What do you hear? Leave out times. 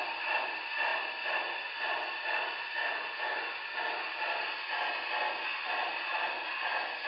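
Model train running on the layout: a steady hiss with a fast, even rhythmic pulsing running through it.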